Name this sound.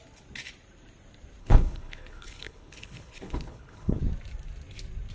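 car door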